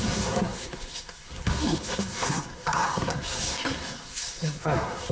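A heavy vinyl-topped foam floor mat being pushed and unrolled against the bare metal floor of a Hummer H1: dull scuffing and rubbing with three sharper knocks spread through, the last near the end the loudest.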